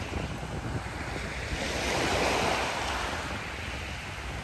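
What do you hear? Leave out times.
Small waves breaking and washing up a pebble beach.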